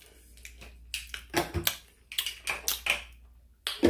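Lip smacks and clicks of the mouth after a drink of fruit smoothie, in a few short clusters, over a faint low hum.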